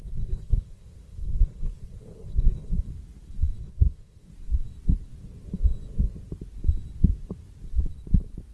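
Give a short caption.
A heartbeat.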